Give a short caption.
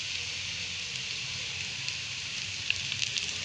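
Breadcrumb-coated potato-and-chicken kababs shallow-frying in hot ghee.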